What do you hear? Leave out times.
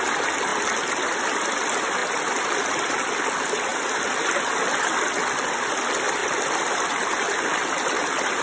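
Shallow rocky stream running and spilling over a low rock ledge into a pool, a steady splashing water sound.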